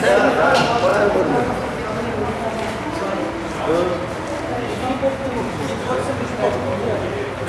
Berlin, Kreuzberg, Möckernbrücke station - escalaotr
while waiting on the platform i notice a rattle filling the station, nicely reverberated off the walls and roof. the escalator on the other side of the tracks was making the sound. talks of the passengers, train arrives.
Berlin, Germany